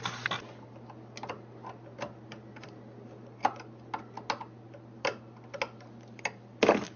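Sharp metal clicks and taps at irregular intervals as needle-nose pliers work C-clips back onto a Honda Rancher 420 clutch held in a vise, the loudest click near the end.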